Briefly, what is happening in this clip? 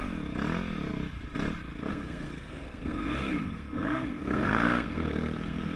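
Yamaha YZ dirt bike engine revving up and falling back again and again under hard riding, close to a helmet camera.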